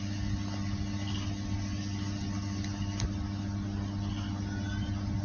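Steady low hum, with a faint light knock or two around the middle as leaf-wrapped packets are set on the aluminium steamer tray.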